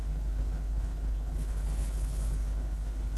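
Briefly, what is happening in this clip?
Steady low background hum with a faint even hiss; the slow pour of paint makes no distinct sound.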